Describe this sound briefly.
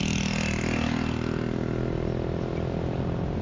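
Heavy diesel construction machinery (dump trucks and bulldozer) running steadily with a deep engine rumble.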